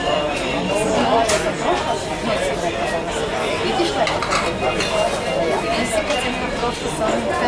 'after sales gatherings': chit-chats around chess and jelen